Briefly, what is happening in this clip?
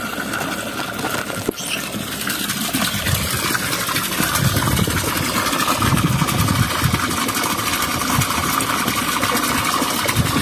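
A small engine running steadily.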